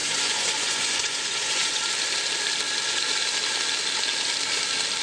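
Raw ground turkey frying in hot oil in a stainless steel pot: a steady sizzle.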